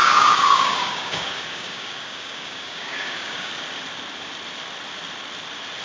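A short, thin squeak falling in pitch, about a second long, right as the wall sit begins. It is followed by a faint tap and then quiet room tone.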